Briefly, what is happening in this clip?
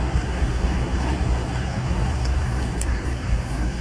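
Steady low outdoor rumble.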